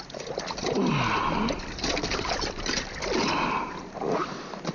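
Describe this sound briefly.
Water splashing and sloshing as gloved hands work a trapped beaver and its steel trap in shallow water, with scattered knocks from the handling.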